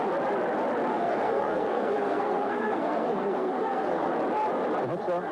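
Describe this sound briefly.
Boxing arena crowd: many voices shouting and talking over one another in a steady din.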